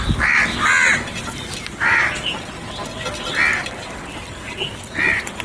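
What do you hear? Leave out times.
A flock of house crows cawing as they feed.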